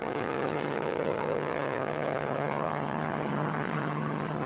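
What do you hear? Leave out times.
Canadair CT-114 Tutor jets flying past in formation, their single turbojet engines giving a loud, steady jet noise. The tone sweeps slowly up and down in pitch as the aircraft move across the sky.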